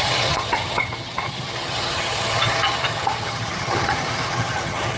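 Chicken pieces sizzling as they are stir-fried in a hot wok, with a wooden spatula scraping and clicking against the pan several times as it tosses them.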